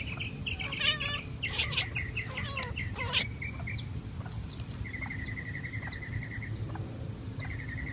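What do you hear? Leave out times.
American goldfinches singing: a run of twittering phrases, each a quick series of repeated high notes, changing pitch and pattern from phrase to phrase, over a low steady hum.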